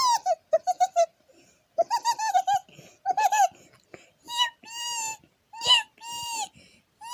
Sound effects > Human sounds and actions
Cute Aroflux Drop
The voice of Honor 7A was recorded in a cute, high-pitched, girly manner.